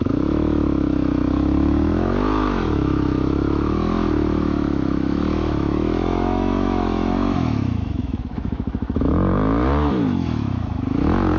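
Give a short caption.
An engine running and revved up and down again and again.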